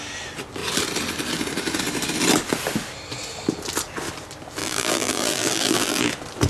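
A small folding knife slicing through packing tape on a cardboard box, with tape and plastic rustling and tearing as it is pulled at. Several sharp knocks on the cardboard, and a louder stretch of scraping and tearing about four and a half seconds in.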